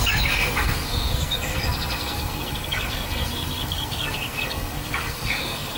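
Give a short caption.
Small wild birds singing, with short chirps and quick trills repeating now and again, over a steady low background rumble.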